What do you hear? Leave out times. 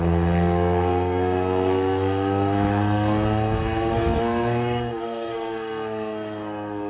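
Yamaha Jupiter MP2 single-cylinder four-stroke engine with a Creampie CP2 RX racing exhaust, loud and under load on a motorcycle dyno. The revs climb slowly, drop sharply and climb again several times, as the bike is pulled through the gears on the rollers.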